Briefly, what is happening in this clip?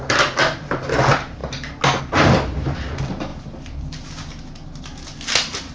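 Hands opening a box of Panini Titanium hockey cards and tearing into the packs: irregular crinkling, tearing and sliding of pack wrappers, cardboard and cards, with small taps as things are set down.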